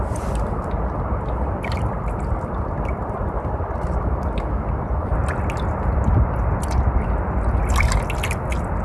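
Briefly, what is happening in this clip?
River water lapping and dripping at the bank, with many small splashes and ticks over a steady low rumble.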